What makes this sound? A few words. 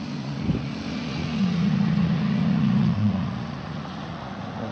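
engine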